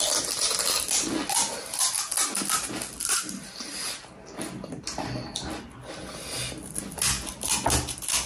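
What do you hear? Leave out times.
Close-up crunching of crisp panipuri shells: many short sharp cracks as the hollow puris are broken open and chewed, coming in two runs.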